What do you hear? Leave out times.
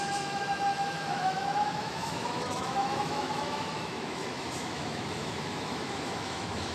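Lisbon Metro electric train pulling out of the station.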